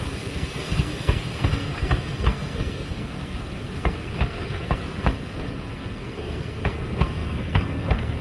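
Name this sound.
steam train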